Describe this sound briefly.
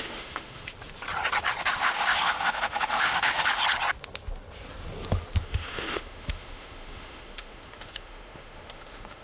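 Preparing a tandoori chicken marinade by hand: scattered clicks and knocks.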